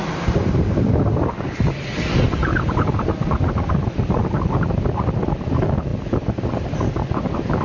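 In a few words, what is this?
wind noise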